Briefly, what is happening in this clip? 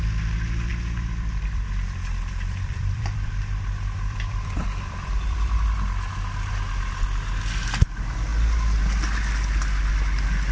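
4x4 off-road vehicle's engine running steadily while driving a rough track.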